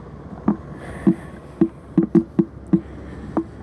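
Footsteps on gravel: a string of short, irregular crunching steps at about a walking pace, roughly two a second.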